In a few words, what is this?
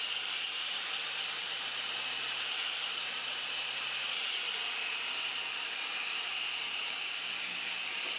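orbital sander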